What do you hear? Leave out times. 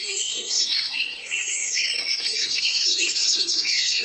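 Dense dawn chorus: many songbirds sing at once in the trees, their chirps, trills and whistles overlapping.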